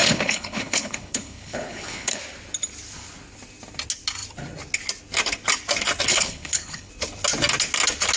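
Screwdriver picking and scraping at hard crystallized AdBlue deposits clogging the exhaust's reductant injector port, chipping a hole through the blockage: many quick, irregular metallic clicks, coming thicker in the second half.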